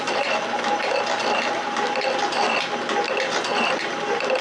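Metal shaper running under power: its ram strokes back and forth, with repeated mechanical clicks and knocks over a faint steady hum, as the tool planes a steel workpiece held in the vise.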